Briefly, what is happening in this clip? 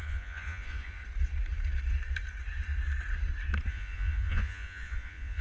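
Ice-skate blades scraping and gliding on outdoor pond ice during pond hockey play, with a steady low rumble on the player-worn camera's microphone. A few sharp clacks of sticks striking the puck or ice stand out.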